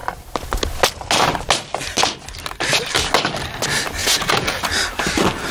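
Skateboard deck and wheels clattering on concrete: a string of sharp wooden clacks as the board is popped, flips and hits the ground.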